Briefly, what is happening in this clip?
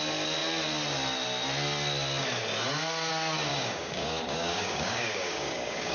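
Two-stroke chainsaw cutting through a log wall.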